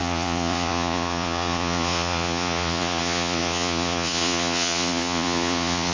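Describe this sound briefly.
A Colas Rail Class 70 diesel locomotive approaches and passes close by, growing steadily louder.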